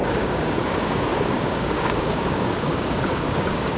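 Shallow river current rushing steadily over riffles, an even water noise.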